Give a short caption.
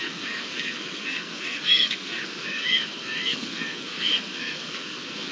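Iberian azure-winged magpies calling.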